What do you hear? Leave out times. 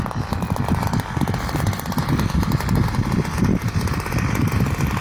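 Strong wind buffeting the microphone: a loud, gusty rumble that swells and drops irregularly.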